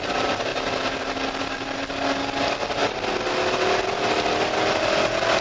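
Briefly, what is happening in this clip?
C5 Corvette Z06's LS6 V8 engine heard from inside the cabin at speed, its pitch climbing under acceleration several times and dropping back in between, over steady tyre and wind noise.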